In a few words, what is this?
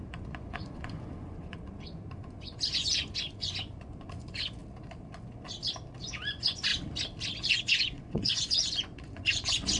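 sparrow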